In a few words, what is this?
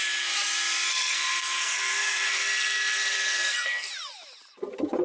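power saw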